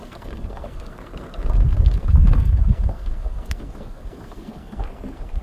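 Wind buffeting the microphone in low rumbling gusts, strongest from about one and a half to three seconds in, with scattered light clicks and knocks.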